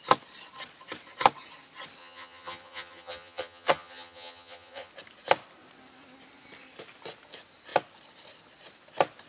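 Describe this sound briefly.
A large knife chopping into a bamboo stick laid on a log.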